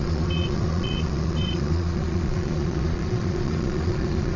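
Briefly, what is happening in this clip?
John Deere S670 combine's diesel running steadily while its unloading auger pours shelled corn into a grain cart, a constant machine drone with a steady hum.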